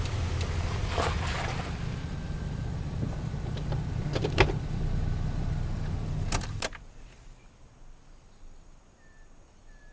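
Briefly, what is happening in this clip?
A Toyota sedan drives slowly over a dirt track with a low engine rumble, and its tyres crunch on the ground. A few sharp clicks and knocks follow.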